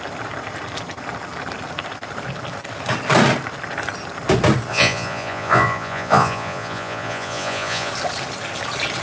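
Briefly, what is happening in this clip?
Brown stew sauce simmering in an aluminium pot with a steady low bubbling, broken by about a dozen short clinks and knocks of utensils and pot that come in small clusters.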